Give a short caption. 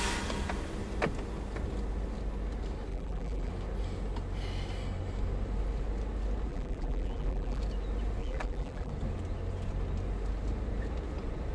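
Off-road vehicle's engine running as it drives, a steady low rumble with a few brief knocks and rattles.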